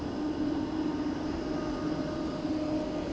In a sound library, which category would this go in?
Sound effects > Vehicles